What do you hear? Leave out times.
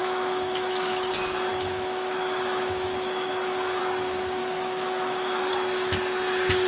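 Hoover Celebrity vacuum cleaner running steadily, a constant motor whine over the rush of air as its floor tool is pushed over carpet.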